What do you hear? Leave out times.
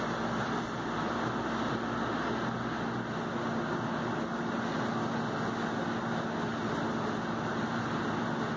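Steady rushing noise with a steady engine hum underneath, from firefighters hosing down a burning car.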